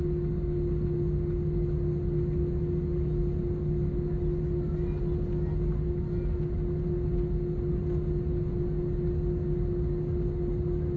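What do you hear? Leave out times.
Airbus A321-211's CFM56 jet engines at taxi power, heard inside the cabin over the wing.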